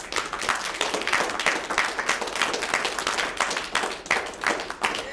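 Audience applauding, many hands clapping at once; the applause breaks out suddenly just after the start.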